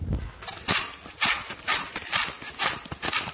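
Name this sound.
knife scraping coconut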